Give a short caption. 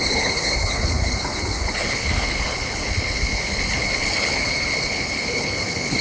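A steady chorus of summer insects, shrilling without a break at a few high pitches.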